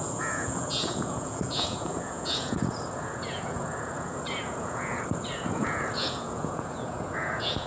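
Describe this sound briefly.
Insects trilling steadily at a high pitch.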